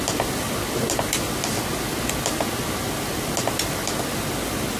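Small buttons on the back of a Canon EOS 650D camera clicking as they are pressed to step through its menu: about a dozen short, faint clicks at uneven intervals, some in quick pairs and threes.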